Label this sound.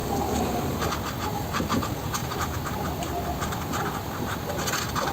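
paintbrush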